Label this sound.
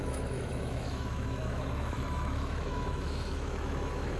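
garbage truck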